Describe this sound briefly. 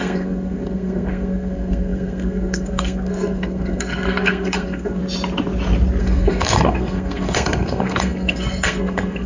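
A person chewing a mouthful of tender pork chop, mashed potatoes and green beans, faint.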